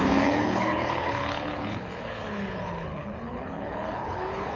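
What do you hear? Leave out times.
Two drift cars, one a Corvette, launching in tandem and drifting: their engines rev up and down over and over, with tyres squealing.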